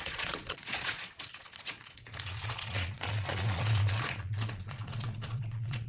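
Crinkling and crackling of a black foil blind bag being torn open by hand to get at a mystery mini figure, in many small clicks. A low steady hum comes in about two seconds in.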